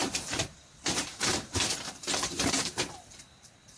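Clothes rustling and bamboo clothes hangers knocking as garments are shaken out and hung on a bamboo pole, in irregular bursts that stop about three seconds in.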